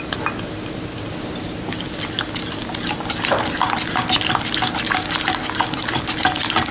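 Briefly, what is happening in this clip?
Hand whisk stirring batter in a bowl.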